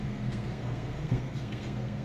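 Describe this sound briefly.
Steady low hum inside an MTR M-Train car.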